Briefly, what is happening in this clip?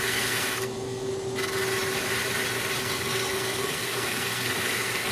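Wood being shaped on a motor-driven sanding drum: long stretches of gritty sanding as the piece is pressed against the sleeve, broken by several short gaps as it is lifted off and turned, over a steady hum.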